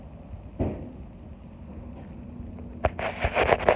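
Handling noise from a phone held against a dog's fur: one knock about half a second in, then a loud burst of crackling rubbing near the end as the phone is moved.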